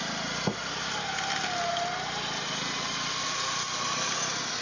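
Lada Niva's engine running steadily under load as the 4x4 climbs out of a steep trench, with one sharp knock about half a second in and a faint wavering whine in the middle.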